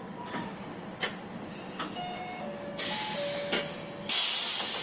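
A standing railcar's air system venting compressed air: a few faint clicks and short tones, then a hiss about two and a half seconds in, and a louder, steady hiss from about four seconds in.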